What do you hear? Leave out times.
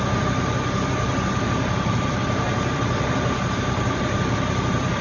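Hyundai WIA F500 5-axis vertical machining center running.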